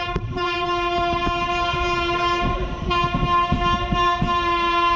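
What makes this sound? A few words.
train horn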